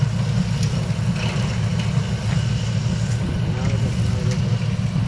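Tractor engine running steadily while it pulls a seed drill, a low even drone.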